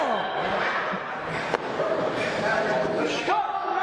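A single sharp smack from the wrestling at ringside, a little under two seconds in, among shouting voices.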